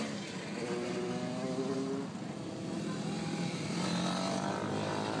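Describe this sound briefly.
Engines of off-road vehicles, ATVs, a dune buggy and lifted trucks, running and revving as they pass close by.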